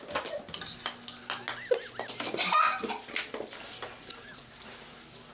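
A Christmas ornament clattering and skittering across a tile floor as a Pekingese puppy chases and paws at it, a rapid run of light clinks and knocks. The clatter is loudest a little after two and a half seconds in, then thins out to a few soft ticks.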